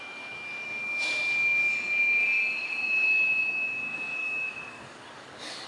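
A sharp knock, then a high, clear ringing tone that holds for about four seconds and stops suddenly; a second knock comes near the end.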